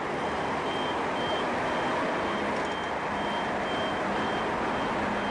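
Street traffic noise as a trolleybus drives past: a loud, steady rush of road noise, with a low hum coming in about halfway and a short high beep repeating about twice a second.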